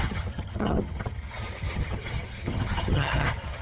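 Wet plastic bags and rubbish pulled off a fouled narrowboat propeller rustling and being dumped onto the deck, with a thud a little after three seconds in. A brief vocal grunt about a second in.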